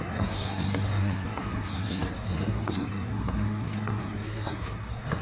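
Small birds calling with short, high chirps, some falling in pitch, over the regular steps of someone walking on a path and a faint steady low hum.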